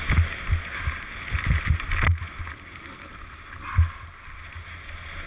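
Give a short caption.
Snowboard sliding and bumping over snow, heard through a helmet-mounted camera housing.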